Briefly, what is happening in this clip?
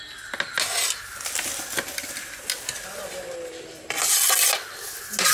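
Knife finely chopping onions and tomatoes: irregular sharp cuts.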